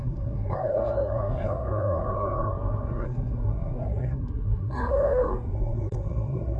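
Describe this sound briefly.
A dog howling in long, drawn-out calls.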